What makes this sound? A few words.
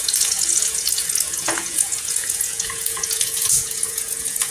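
frying fish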